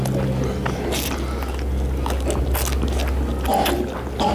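Close-up eating sounds: chowmein noodles being slurped and chewed, a run of short wet mouth noises with the loudest about three and a half seconds in.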